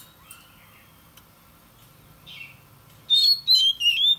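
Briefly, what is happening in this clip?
Oriental magpie-robin singing.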